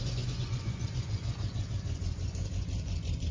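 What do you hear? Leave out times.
The school bus's newly swapped-in engine starting.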